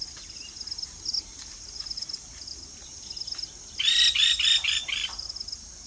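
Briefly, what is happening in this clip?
A woodpecker pecks at a tree trunk in slow, irregular light taps. Under it runs a steady high insect drone.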